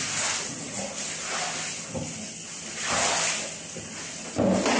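Kitchen cleaning work at a counter: soft rubbing swishes that come and go, then two loud knocks in quick succession near the end, like something hard set down or shut.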